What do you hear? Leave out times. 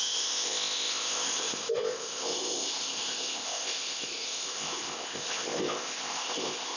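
Several small electric Mini-Z class RC cars racing together: a steady high hiss of tiny motors and gears, with faint whines sliding up and down in pitch as the cars accelerate and brake.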